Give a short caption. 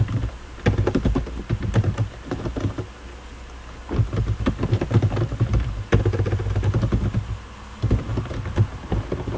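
Typing on a computer keyboard: fast runs of keystrokes broken by short pauses.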